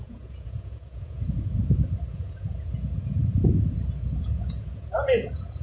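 Low rumble of wind buffeting the microphone, with a short falling voice-like call near the end and a few faint clicks just before it.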